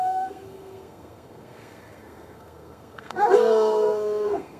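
Hound barking: the dying end of one bark at the start, then after a pause a long drawn-out bay a little over two and a half seconds in, followed by one short bark.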